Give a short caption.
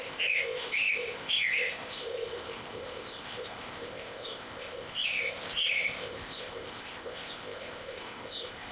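Songbirds singing.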